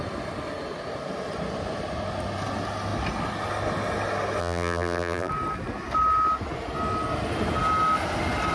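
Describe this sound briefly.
Snow-plow vehicle working in reverse.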